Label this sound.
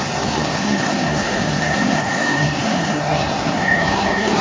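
lawnmower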